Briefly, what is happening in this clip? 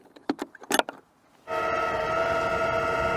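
Metal clicks and rattles from handling a truck camper's corner jack.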